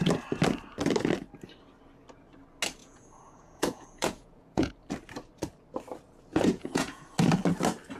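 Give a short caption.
Packaging torn and crinkled as a sealed aluminium trading-card briefcase box is unwrapped, in irregular stretches of rustling with scattered sharp clicks and knocks.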